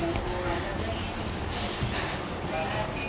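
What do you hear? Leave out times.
Cloth wiping chalk off a chalkboard: faint, repeated swishing strokes.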